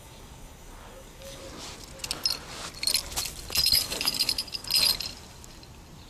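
Metallic jingling and clicking in quick clustered bursts with a high ringing edge. It starts a little over one and a half seconds in and stops about four and a half seconds in.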